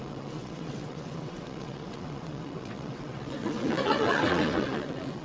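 Studio audience laughing, swelling about three and a half seconds in and fading again near the end, over a steady low aircraft-cabin hum.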